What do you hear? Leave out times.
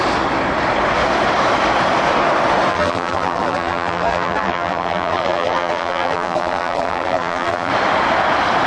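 Road traffic noise from a dual carriageway: lorries and cars passing at speed, a steady rush of tyre and engine noise that gently swells and eases as vehicles go by.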